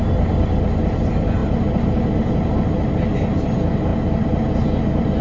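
Diesel engine of a MAN NG313 articulated city bus running with a steady low rumble.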